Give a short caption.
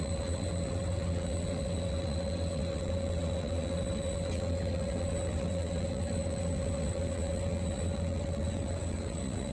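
Plant-protein food extruder running.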